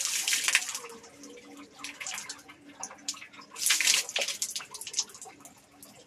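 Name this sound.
water splashing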